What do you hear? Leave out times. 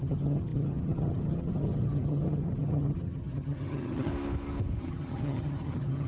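Tow boat's motor running steadily at towing speed while pulling a slalom water-skier, with wind rushing over the microphone.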